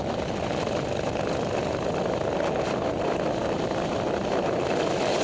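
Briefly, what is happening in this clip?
Small single-cylinder four-stroke minibike engine running steadily at cruising speed, mixed with a rushing noise of wind on the microphone.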